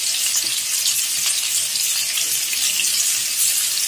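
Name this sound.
frying food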